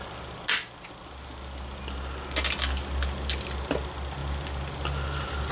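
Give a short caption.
Small handling noises.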